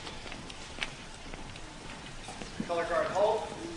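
Scattered footsteps and light taps on a hardwood gym floor as a color guard walks the flags into place, with a short voice about three seconds in.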